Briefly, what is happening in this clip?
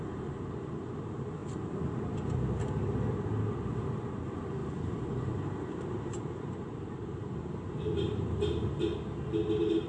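Steady low mechanical rumble, like an engine or heavy vehicle running nearby.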